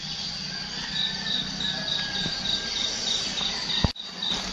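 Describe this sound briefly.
Insects chirping outdoors.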